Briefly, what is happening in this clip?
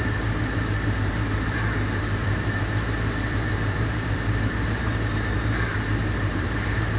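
Steady low outdoor rumble with a faint steady high tone.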